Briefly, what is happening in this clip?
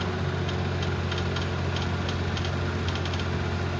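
Tractor diesel engine revved up and held at steady high speed, driving the hydraulics that tip the trolley bed to dump its load of sand.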